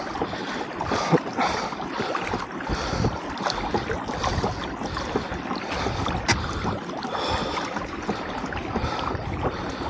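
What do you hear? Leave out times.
Lake water splashing and rushing along the hull of a Hobie fishing kayak under way, with irregular soft slaps of water against the hull and wind buffeting the microphone.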